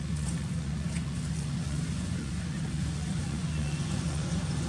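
An engine running steadily, a continuous low hum with a hiss over it.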